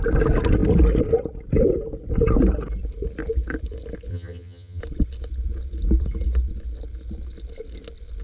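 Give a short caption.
Muffled water sloshing and bubbling around a camera held just under the water's surface.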